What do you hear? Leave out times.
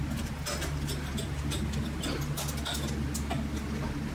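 Small clicks and scrapes of plastic wire nuts being twisted onto the dishwasher power cord's wires and of fingers handling the wires in the sheet-metal junction box.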